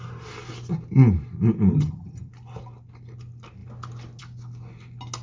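Close-up mouth sounds of a man eating baked pig tail with his fingers: wet chewing and lip-smacking clicks. About a second in he gives two falling "mm" hums of enjoyment.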